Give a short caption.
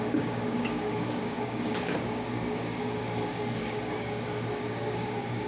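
A steady low hum fills a small kitchen, with a few sharp knocks of a knife on a wooden cutting board as vegetables are sliced.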